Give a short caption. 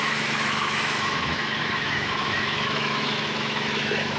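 A machine's motor running steadily: a low, even hum with a hiss over it.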